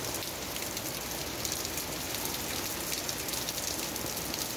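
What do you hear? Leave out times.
Heavy rain falling steadily on concrete pavement and a wet road: an even hiss of splashing drops.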